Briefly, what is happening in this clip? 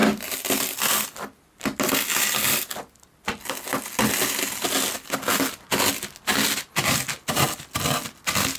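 A clear plastic zipper bag crinkling as it is opened and handled.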